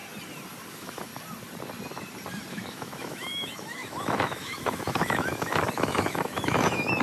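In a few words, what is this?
wind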